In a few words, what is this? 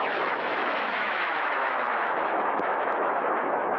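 rocket motor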